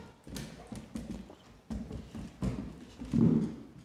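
Two Cane Corsos' claws and paws clicking and knocking on a hardwood floor as they move around, an irregular series of steps with the loudest knock near the end.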